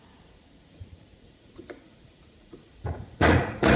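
Wood knocking on wood as the chestnut log and its wooden centre-finding discs are handled on a wooden workbench: a few faint taps, then a cluster of sharp knocks near the end, the last two loudest.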